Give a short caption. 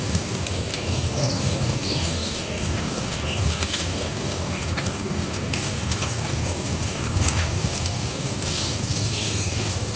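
Steady outdoor background noise with faint, scattered bird chirps and a few sharp clicks.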